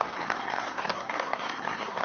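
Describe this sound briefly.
Crowd applause.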